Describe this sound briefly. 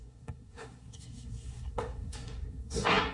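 A few light knocks and clatters of small wooden pieces being handled on a wooden workbench.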